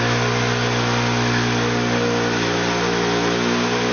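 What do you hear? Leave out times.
Supermoto motorcycle doing a burnout: the engine is held at high revs while the rear tyre spins against the floor. The sound stays loud and steady.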